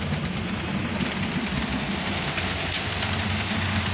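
Model trains running on the layout: a model Union Pacific diesel locomotive hauling freight cars, making a steady low rumble, with a sharp click about three seconds in.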